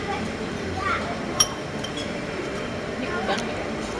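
Chopsticks clinking once, sharply, against a ceramic rice bowl about one and a half seconds in, over indistinct background voices.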